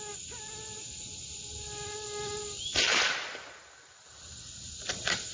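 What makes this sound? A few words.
rifle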